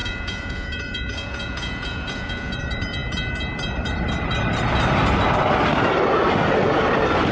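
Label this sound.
train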